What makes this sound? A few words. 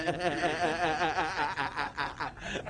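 laughter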